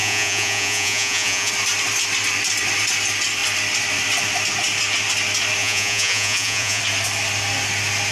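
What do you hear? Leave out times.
Automated connector inspection, sorting and bagging machine running: a steady low hum and hiss under fast, continuous rattling and clicking of small plastic parts.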